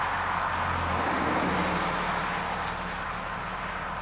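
Highway traffic going by close at hand: the steady tyre and engine noise of cars and a truck, a little louder in the first two seconds and easing off after about three.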